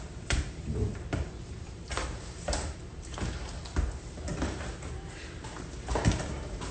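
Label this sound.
clicks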